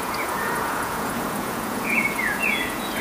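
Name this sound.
bird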